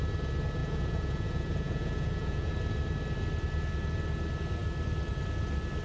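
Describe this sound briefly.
Cabin noise of an Airbus AS350B3e helicopter in cruise flight: a loud, steady low drone from the main rotor and its Arriel 2D turboshaft engine, with several steady high-pitched whines on top.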